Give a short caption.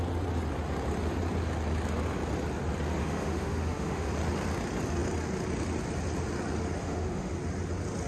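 Several racing kart engines running together around an oval track, a steady drone with no single pass standing out.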